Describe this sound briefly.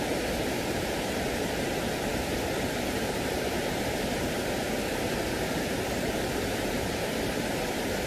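Steady, even shushing noise of the kind played to lull a baby to sleep, fuller in the lower range, with a faint hollow spot in its tone.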